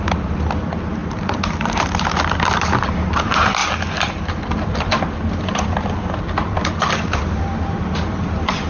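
Irregular plastic clicks and crinkling from fingers working open a plastic-windowed Barbie shoe accessory pack, busiest about one and a half to three and a half seconds in.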